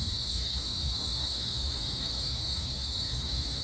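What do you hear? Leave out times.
Steady chorus of evening insects: a continuous high-pitched shrill trill that never breaks, with a fainter, even higher layer above it. A faint low hum lies underneath.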